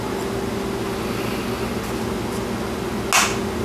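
A single sharp plastic snap about three seconds in as the CardSharp credit-card knife's plastic body is flexed and its locking tongue gives, freeing the blade, over a steady low hum.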